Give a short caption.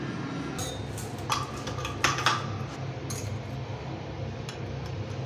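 Chrome shower fittings clinking and tapping as the hand shower and its wall holder are handled and fitted together.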